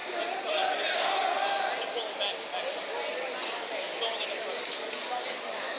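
Crowd of spectators in a gym talking and calling out over one another, a steady indistinct babble of voices with a few sharp clicks around four and a half seconds in.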